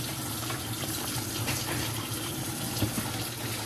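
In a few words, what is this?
boiling pot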